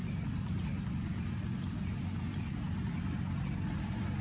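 A steady low rumble, with a few faint short clicks above it.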